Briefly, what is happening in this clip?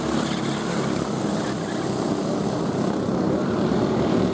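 Several dirt-track racing karts with 5 hp Briggs & Stratton flathead (Raptor) single-cylinder engines running around the oval, their overlapping engine notes rising and falling in pitch as they lap. The sound turns choppier.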